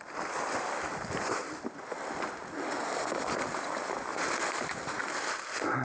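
Enduro motorcycle rolling down a steep forest slope, its tyres crunching and sliding through dry leaves, with scattered knocks and rattles from the bike on the rough ground.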